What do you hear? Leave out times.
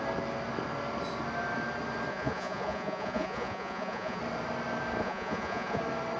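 Diesel railcar running along the line, heard from inside the passenger cabin: a steady engine and rail drone with several tones slowly rising in pitch as it gathers speed, and a few faint clicks.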